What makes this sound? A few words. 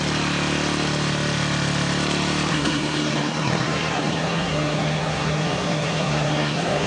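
motorcycle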